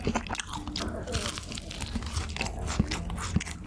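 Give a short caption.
Bites into crisp bhc Bburinkle fried chicken: the seasoned coating crunches and crackles as it is bitten and chewed, in a close, continuous run of many small crunches.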